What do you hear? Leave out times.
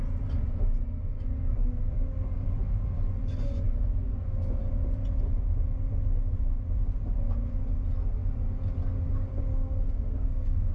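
Cat 335 hydraulic excavator's diesel engine running steadily under load, heard from inside the cab, with a few knocks and clanks as the bucket and arm work.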